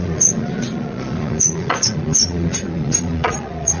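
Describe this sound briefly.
Plantain squirrel (coconut squirrel) calling.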